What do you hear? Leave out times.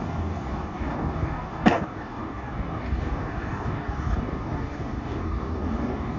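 Steady street traffic noise from cars and buses passing on a wide road.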